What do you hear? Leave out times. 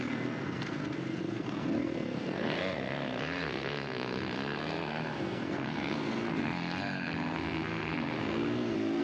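Motocross bike engine heard from on board, its revs rising and falling again and again as it is ridden hard around the track.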